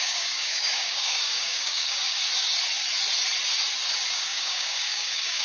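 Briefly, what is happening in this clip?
Scattered small clicks and knocks over a faint hiss.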